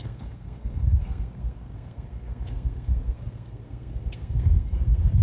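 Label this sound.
insect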